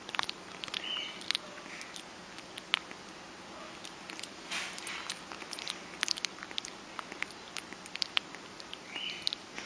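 Baby fruit bat (flying fox) eating soft fruit: rapid wet smacking and licking clicks of its mouth and tongue, with two short high squeaks, one about half a second in and one near the end.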